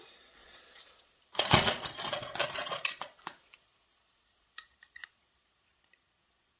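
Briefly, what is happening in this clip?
Small metal clicks from handling a euro-profile lock cylinder and circlip pliers while taking off the retaining clip on the plug.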